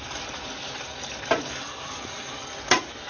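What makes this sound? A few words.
ladle stirring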